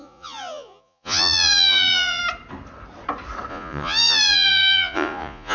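Kitten meowing loudly: two long, high meows, each lasting about a second. The first comes about a second in and the second about four seconds in.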